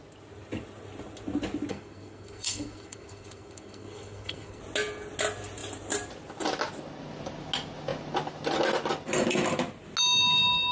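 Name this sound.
kitchen sink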